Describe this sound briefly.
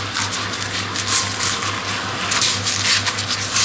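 Disposable plastic gloves crinkling and rustling as hands press and roll mashed potato around a cheese stick, with soft squishing of the potato.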